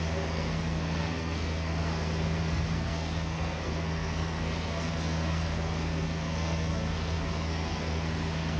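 Steady low machine hum, with two droning low tones over a faint even whir and no change in pitch or level.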